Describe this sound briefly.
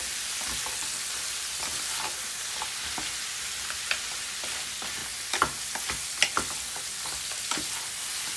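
King crab pieces in their shells sizzling in butter in a nonstick frying pan while being stirred with a wooden spatula: a steady frying hiss with scattered clicks and knocks of shell and spatula against the pan.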